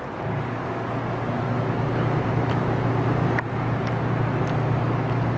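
Steady low rumble of a motor vehicle running nearby, slowly growing louder, with a few faint clicks.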